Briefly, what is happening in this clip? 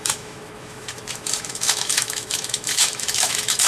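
Foil trading-card pack wrappers crinkling and tearing as packs are handled and ripped open.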